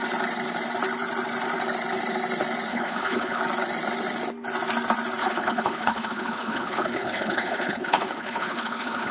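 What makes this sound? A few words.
hand saw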